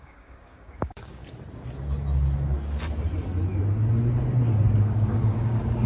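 A single sharp click about half a second in, then a motor vehicle engine running close by with a steady low rumble that grows louder from about one and a half seconds in.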